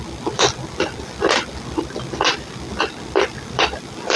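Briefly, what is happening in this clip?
Close-up crunchy chewing of a hard, crumbly white food.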